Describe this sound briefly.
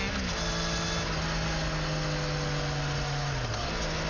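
Triumph Tiger 660's inline three-cylinder engine through its standard exhaust.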